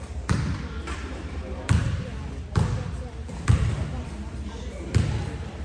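A basketball bouncing on a hardwood gym floor five times, spaced roughly one to one and a half seconds apart, each bounce echoing in the large gym, as the ball is bounced at the free-throw line before a shot. A murmur of voices runs underneath.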